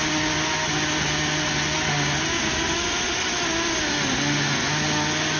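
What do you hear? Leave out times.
DeWalt Flexvolt 60V electric chainsaw in a Granberg Alaskan chainsaw mill, running steadily while ripping a slab lengthwise through a small log. Its motor pitch dips and recovers several times as the chain loads in the cut.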